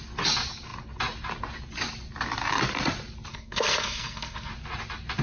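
Peel-and-stick ice and water shield membrane rustling and crinkling as it is handled and pressed into a roof valley, with scattered clicks. There is a longer rustle a little before the middle and a single sharp knock just after it, the loudest sound.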